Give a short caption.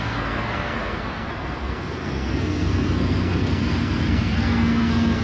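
Steady rumble of passing road vehicles.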